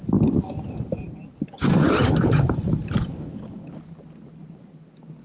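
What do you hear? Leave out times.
Heavy, effortful breathing.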